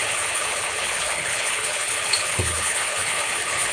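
Mutton pieces with turmeric and spices sizzling and bubbling in oil in an open aluminium pressure cooker, a steady hiss. A light click and a soft knock come just past halfway.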